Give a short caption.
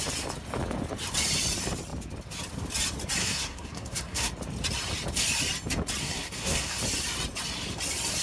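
Passenger train running along the track: a steady low rumble and rushing noise, with many irregular clicks and knocks from the wheels and rails.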